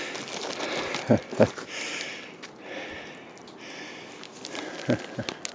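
Footsteps crunching through snow on a forest trail, with a hiker's breathing and sniffs in between.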